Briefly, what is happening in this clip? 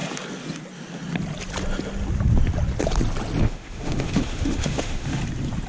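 Handling noise from a spinning rod and reel while a hooked trout is played: scattered clicks and rustles of the reel, rod and gloved hands.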